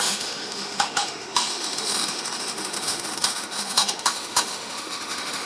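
DoAll vertical bandsaw blade cutting cast brass: a harsh, steady rasping hiss with sharp clicks where the blade catches. The cutting stops just before the end, leaving the saw running quietly underneath.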